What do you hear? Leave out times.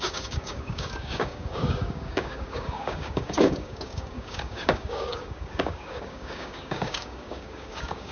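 A person doing burpees.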